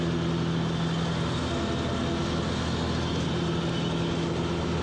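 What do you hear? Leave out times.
Toro Groundsmaster 7210 zero-turn mower running steadily, its diesel engine and 62-inch rotary deck going together, with the engine note wavering slightly.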